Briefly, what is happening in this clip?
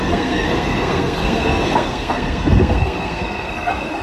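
New York City subway train moving through the station, its wheels squealing in a steady high whine over a low rumble.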